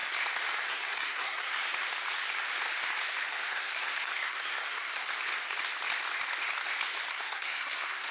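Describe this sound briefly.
Applause from a roomful of kneeling karate students.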